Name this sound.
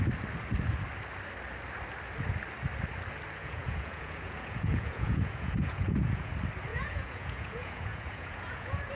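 wind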